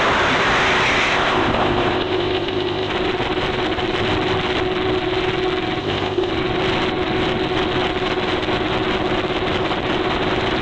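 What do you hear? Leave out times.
Electric motor and propeller of an FPV radio-controlled plane heard through the onboard microphone: a steady whine under loud wind rush.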